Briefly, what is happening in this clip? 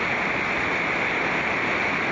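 Steady, loud rushing of water cascading through a sinkhole cave, an underground stream or waterfall.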